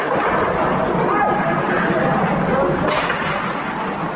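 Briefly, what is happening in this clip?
Ice hockey play heard from across the rink: skates scraping the ice under a steady wash of arena noise.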